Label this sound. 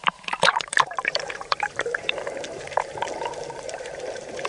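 water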